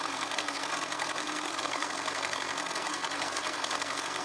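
Yamaha 115 hp outboard motor idling steadily with its cowling off, a cover plate removed so cooling water spills from the open water passage.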